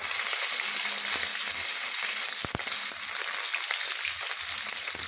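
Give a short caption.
Pieces of rohu fish and potato halves sizzling loudly as they shallow-fry in hot oil in a steel kadai, a steady crackling hiss.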